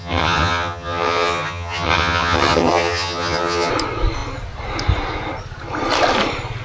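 A man's breathing, a soft breath about every second, over faint trickling creek water.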